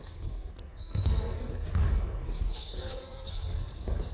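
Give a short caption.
Basketball bouncing on a wooden sports-hall floor as a player dribbles, each bounce a sharp knock that rings in the hall, with players' shouts and shoe squeaks around it.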